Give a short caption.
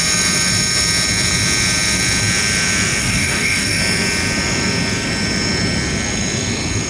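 HOn3 brass model of a GE 50-ton diesel locomotive running on track: a steady high whine from its replacement can motor and heavily reduced gearing.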